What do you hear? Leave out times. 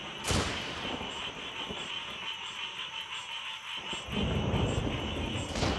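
Thunderstorm: rain falling steadily.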